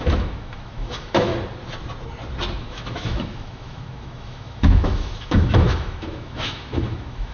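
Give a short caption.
Climbing shoes and hands hitting large plastic holds on a steep bouldering wall.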